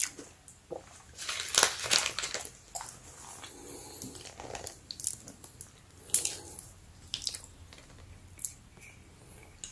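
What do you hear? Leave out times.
Someone biting and chewing crunchy chocolate-coated crispy bread snacks.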